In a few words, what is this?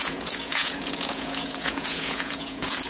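plastic bag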